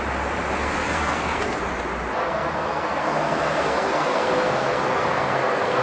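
Small smart fortwo city car driving, a steady rushing noise of engine and tyres; a deep hum under it drops away about two seconds in.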